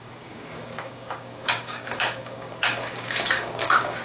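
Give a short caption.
Screwdriver and hands working on the plastic casing of a split-type air conditioner's indoor unit as it is taken apart.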